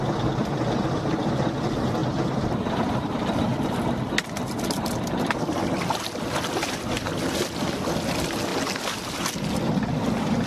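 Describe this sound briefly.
A fishing boat's engine running steadily.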